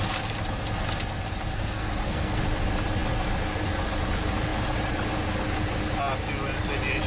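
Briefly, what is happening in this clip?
Cessna 172's piston engine heard inside the cabin, a steady drone on the ground after landing.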